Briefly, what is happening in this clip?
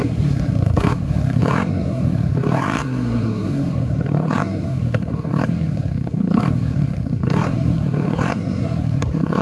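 Yamaha WR125X's 125 cc single-cylinder four-stroke engine idling steadily.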